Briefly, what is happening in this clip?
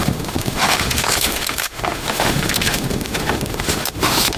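Small campfire of dry grass tinder and birch twigs crackling as it catches, with irregular sharp pops and snaps.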